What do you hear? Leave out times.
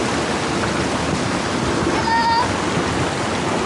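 Steady rushing of a stream.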